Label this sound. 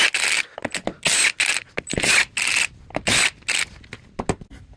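impact wrench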